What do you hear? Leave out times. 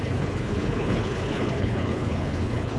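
Steady low rumble of an idling engine.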